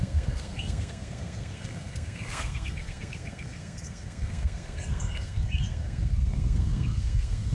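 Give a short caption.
Outdoor rural ambience.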